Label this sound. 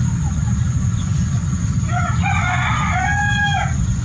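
rooster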